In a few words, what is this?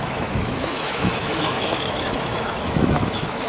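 outdoor ambience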